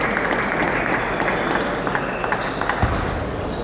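Spectators applauding, a dense patter of many hand claps that thins out about three seconds in.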